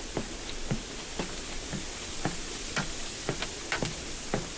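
Footsteps on a wooden boardwalk: steady walking, about two knocking steps a second on the planks, two of them sharper about two and a half and three and a half seconds in.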